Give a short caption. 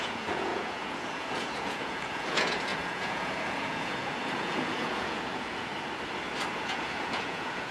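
Freight train of covered wagons rolling past.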